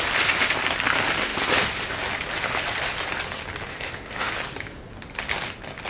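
Plastic packaging crinkling and rustling as it is handled, dropping away for a moment about four and a half seconds in before starting again.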